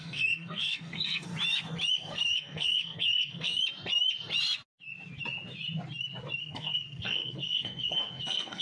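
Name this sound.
duckling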